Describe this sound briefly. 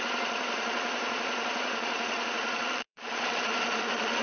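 Maruti Suzuki Alto 800's 800 cc three-cylinder petrol engine idling steadily.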